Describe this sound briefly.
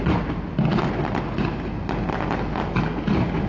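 Fireworks display.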